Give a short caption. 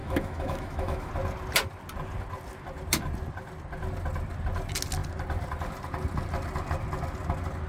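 Wind buffeting the microphone: an uneven low rumble, with a few sharp clicks.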